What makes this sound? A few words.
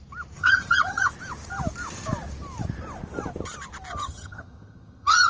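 puppy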